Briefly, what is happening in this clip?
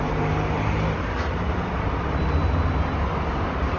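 Steady low rumble of street traffic, with a few light metal clinks from a frying strainer.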